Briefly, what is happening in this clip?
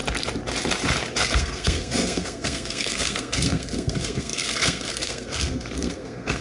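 Heavy-duty aluminum foil, three layers thick, being folded and crumpled by hand into a sealed food packet.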